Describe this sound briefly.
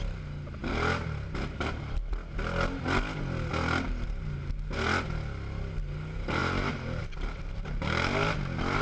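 Racing ATV's engine revving up and dropping back over and over as the rider works the throttle along a rough trail, with clatter and scraping from the machine bouncing over bumps.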